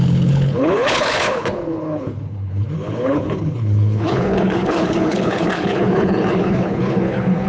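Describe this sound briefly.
Apollo Intensa Emozione's naturally aspirated V12 revving in a series of short clips.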